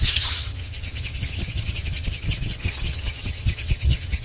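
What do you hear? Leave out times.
Hands and fingers rubbing together right up against a microphone for ASMR: a fast, continuous dry rustling, with soft low bumps now and then.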